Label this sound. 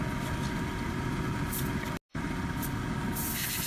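airbrush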